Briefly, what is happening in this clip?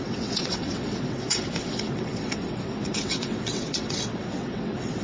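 Small sharp metal clicks and short scrapes as a flathead screwdriver pries at the brass valve fitting of a tripod gas-stove adapter, working its small spring loose.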